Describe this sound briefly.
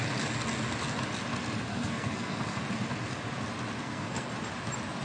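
Rivarossi HO-scale model train, the streamlined Tennessean locomotive with its Southern passenger cars, rolling past on the layout track. It makes a steady low rumble of wheels and motor, easing off a little as the train moves on.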